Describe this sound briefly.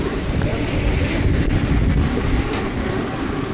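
Outdoor pedestrian-street ambience: voices of people walking past, over a low rumble of wind and handling noise on a hand-held microphone.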